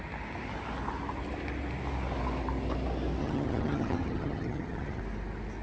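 City bus driving past over general street traffic noise; its low engine rumble swells to a peak about three and a half seconds in, then fades.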